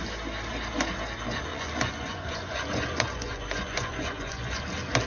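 Glass pestle scraping and clicking against a glass mortar in quick, steady strokes, working water into liquid paraffin and gum powder to form a primary emulsion.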